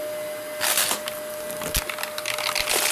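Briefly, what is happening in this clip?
Red Shark upright vacuum cleaner running on carpet with a steady motor whine.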